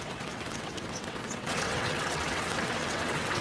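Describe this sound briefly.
Coconut-milk and orange sauce simmering with pieces of fish in an electric skillet.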